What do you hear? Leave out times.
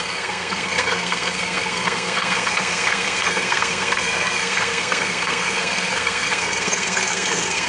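Atlas metal lathe running steadily with its motor and gear train humming, with small irregular ticks as the power-fed carriage drives the cutting tool along the turning rod.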